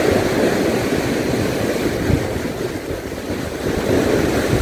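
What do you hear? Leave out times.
Small sea waves washing in and breaking on the shore.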